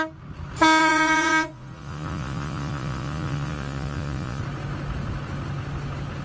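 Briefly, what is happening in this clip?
Aftermarket 12-volt train-style air horn with its air compressor, mounted behind a pickup's grille and sounded on its first test.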